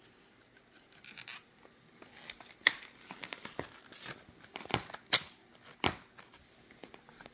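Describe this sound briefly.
Toy packaging being cut and torn open: a string of sharp, irregular snips, snaps and crinkles with short pauses between.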